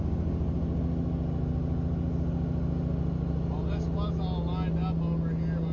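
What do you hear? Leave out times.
Heavy truck's Cat diesel engine running at low speed, heard from inside the cab as the truck creeps along. Its note changes a few times.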